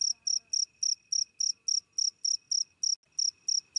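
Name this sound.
cricket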